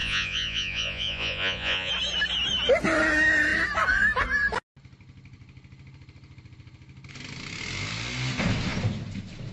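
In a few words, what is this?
laughter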